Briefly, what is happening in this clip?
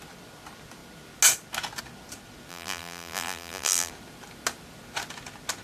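Hard 3D-printed plastic parts clicking and snapping as folding-fan ribs are handled and fitted together.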